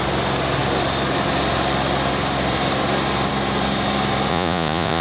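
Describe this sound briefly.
New Holland Boomer 55 compact tractor's diesel engine running steadily under load as its front loader bucket pushes into a dirt pile.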